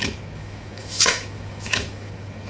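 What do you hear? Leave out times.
Magic: The Gathering trading cards being flicked one by one through a hand-held stack, each card slid off the stack with a short sharp snap: about eight snaps at irregular spacing.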